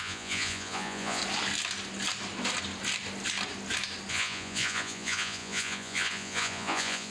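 Parrotfish being scaled in a stainless steel sink: quick rasping scrapes against the scales, about two strokes a second, with tap water running into the sink.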